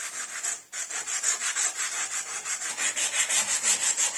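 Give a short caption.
Sandpaper rubbing back and forth over the wooden handle of a hacksaw in quick, even strokes, sanding the wood.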